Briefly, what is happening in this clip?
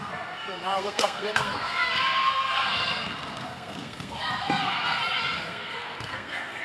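Basketball being dribbled on a hardwood gym floor during live play, with repeated bounces, mixed with voices of players and spectators calling out in a large gymnasium.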